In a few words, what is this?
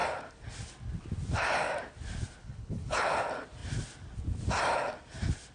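breathing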